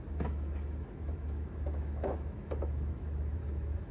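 A few light clicks and knocks of hands handling parts under a car's dashboard, the loudest about two seconds in, over a steady low rumble.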